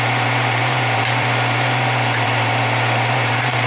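A few small metallic clicks of pliers working the bent tabs of an aluminium radio IF transformer can, more of them near the end, over a steady low hum.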